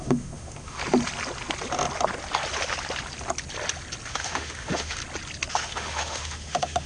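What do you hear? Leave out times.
Water lapping and slapping against the plastic hull of a Vibe Maverick 120 fishing paddle board, with many scattered light clicks and knocks over a steady low rumble.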